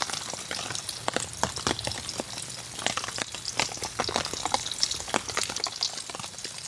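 Burger patty sizzling in hot fat in a cast iron skillet, a steady hiss broken by many small irregular pops and crackles.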